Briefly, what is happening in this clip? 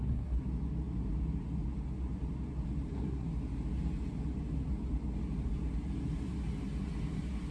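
Steady low rumble of a car driving on a wet road in rain, engine and tyre noise heard from inside the cabin.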